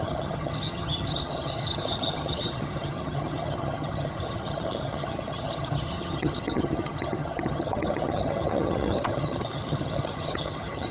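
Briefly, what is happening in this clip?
Outdoor background.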